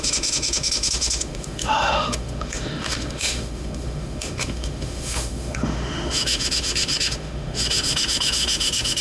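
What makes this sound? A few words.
marker pen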